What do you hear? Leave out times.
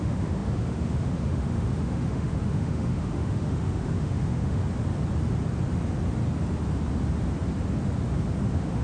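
Steady radio static: a loud, even, deep hiss with most of its weight low down and no tones, clicks or changes.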